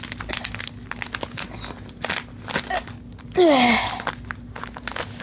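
Plastic binder pages and card sleeves crinkling and clicking in irregular short snaps as the binder is handled. About three seconds in, a short, louder sound slides down in pitch.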